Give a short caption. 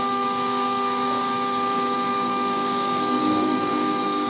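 Combination jointer-thickness planer woodworking machine running steadily with a loud, many-toned whine while planing pine boards.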